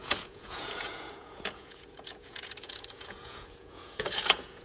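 Socket ratchet clicking as one of the bolts holding the front hub to the strut is turned loose, with a quick run of clicks about halfway through. Knocks and scrapes of the tool on metal come in between and are loudest near the end.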